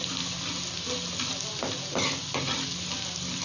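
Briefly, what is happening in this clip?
Ground garlic, red chilli and cumin paste sizzling in hot oil in a metal kadai, stirred with a spoon that scrapes and clicks against the pan a few times.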